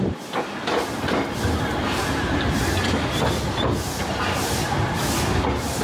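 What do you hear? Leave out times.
Narrow-gauge steam locomotive running along the track, heard from on board: a steady hissing exhaust beat with the wheels knocking and clicking over rail joints.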